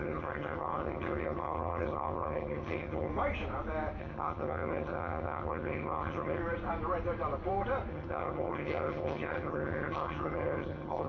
Silverstone Circuit, Towcester, UK - british motorcycle grand prix 2019 ... moto three ... q2 ...
british motorcycle grand prix ... moto three ... qualifying two ... and commentary ... copse corner ... lavalier mics clipped to sandwich box ...
England, UK, 24 August